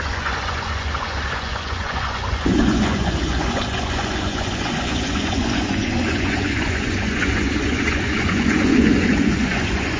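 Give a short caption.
Running water trickling steadily.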